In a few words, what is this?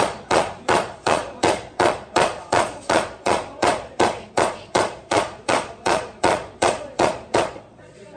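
hammer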